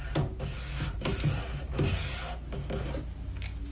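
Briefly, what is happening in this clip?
Hands rubbing, pressing and folding 3M Di-noc vinyl film around the edge of a wooden drawer front: irregular scratchy rubbing and crinkling, with scattered clicks and a few sharper knocks, over a steady low hum.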